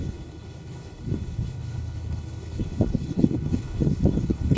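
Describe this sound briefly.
Wind buffeting the microphone in uneven gusts, a low rumble.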